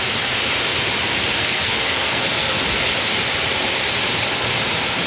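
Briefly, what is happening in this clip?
A steady, even hiss with no distinct events and no change in level.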